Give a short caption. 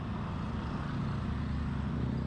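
Honda Scoopy scooter's single-cylinder engine running steadily under way, mixed with wind and road noise.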